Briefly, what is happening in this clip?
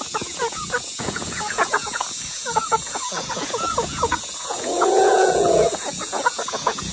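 Short animal calls, scattered among many clicks and knocks.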